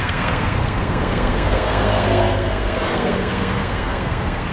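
Road traffic rumbling steadily, with a motor vehicle passing close by, its engine swelling up and fading away around the middle.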